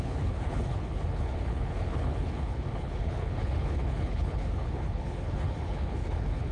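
Steady low rumble of high winds buffeting a vehicle, heard from inside the cab.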